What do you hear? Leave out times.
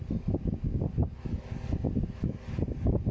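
Steady low rumbling air noise buffeting the phone's microphone.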